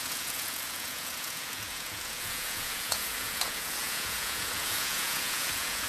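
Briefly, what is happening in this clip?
Stir-fried cabbage and carrot sizzling steadily in a hot wok as soy sauce goes in and the vegetables are tossed.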